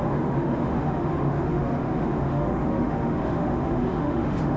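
Airliner cabin noise in flight: the steady drone of the engines and rush of air along the fuselage, heard from inside the cabin at a window seat.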